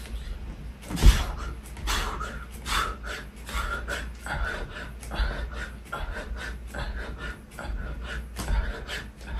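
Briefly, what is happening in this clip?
A man breathing hard in a quick, steady rhythm, a sharp breath with each push-up through a set of push-ups.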